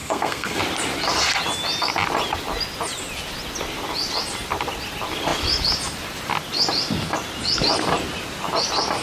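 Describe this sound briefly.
Birds chirping in the background.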